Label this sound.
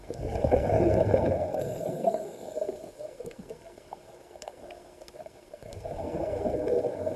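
scuba bubbles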